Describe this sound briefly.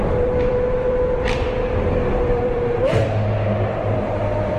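Lamborghini Aventador SV Roadster's V12 engine with a Brilliant aftermarket exhaust, heard from the open cabin while it drives through a tunnel, the echo filling the sound.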